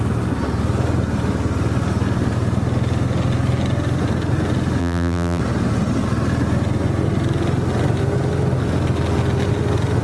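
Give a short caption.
John Deere Gator utility vehicle's engine running as it drives through snow. The sound is loud.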